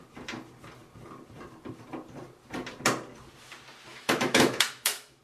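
Quarter-inch nut driver backing out the sheet-metal screws of a furnace high-limit switch: scattered small metallic clicks and scrapes, a louder knock about two and a half seconds in and a quick run of knocks near five seconds.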